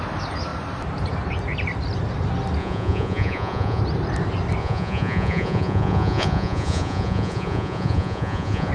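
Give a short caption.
Outdoor golf-course ambience.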